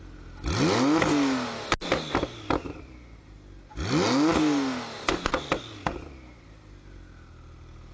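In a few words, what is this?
car engine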